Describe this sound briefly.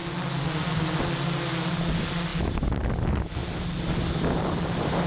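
DJI quadcopter's propellers and electric motors running close to its onboard camera's microphone: a steady low hum under a hiss, with gusts of wind buffeting on the mic.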